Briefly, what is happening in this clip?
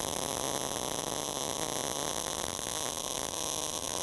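A MIG (gas metal arc) welding arc crackles steadily as a bead is laid on 3/8-inch steel plate, with an even, unbroken frying hiss.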